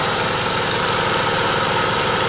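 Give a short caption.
Makita trim router spinning a 3 mm three-flute end mill at about 10,000 rpm on a DIY X-Carve CNC, milling aluminium in shallow passes: a steady high whine with a hiss of cutting.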